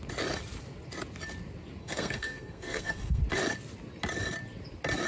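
Small metal hand hoe chopping into dry, leaf-littered soil while digging out a metal detector signal: several irregular strikes, about one a second, some with a short metallic clink, and one heavier thud a little past the middle.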